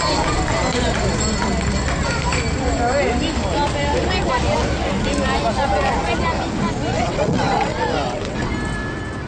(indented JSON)
{
  "title": "Rincon de los Ninos, Montevideo, Uruguay - las campanas del tren",
  "date": "2011-03-19 17:50:00",
  "description": "the childrens train is aproaching and all the children ring their bell",
  "latitude": "-34.91",
  "longitude": "-56.16",
  "altitude": "19",
  "timezone": "America/Montevideo"
}